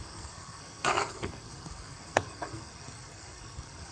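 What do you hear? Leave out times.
Pots boiling on a stovetop: a steady bubbling hiss under scattered clinks and knocks of a pot lid and a metal spoon against the pot.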